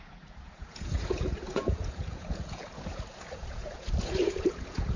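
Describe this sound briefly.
Shallow stream trickling faintly.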